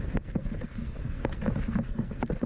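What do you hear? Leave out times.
Cross-country mountain bike descending a rough dirt singletrack at speed. Tyres rumble over the ground and the bike rattles, with frequent sharp knocks as it hits roots and stones.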